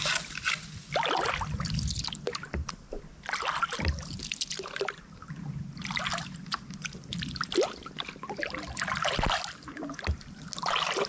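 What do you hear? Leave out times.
Kayak paddle strokes.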